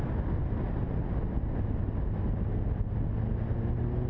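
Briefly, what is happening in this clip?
2011 Lotus Elise's four-cylinder engine pulling hard up through the revs several times while lapping a race track, under heavy, steady wind and road noise.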